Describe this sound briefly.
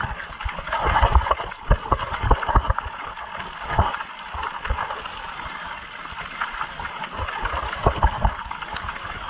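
Mountain bike rolling over rough trail, with a steady rush of tyre and air noise and many irregular knocks and jolts from the bike.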